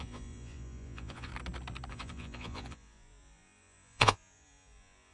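Typing on a computer keyboard: a quick run of key clicks that stops a little after two and a half seconds in. About a second later comes one sharp double click, much louder than the typing.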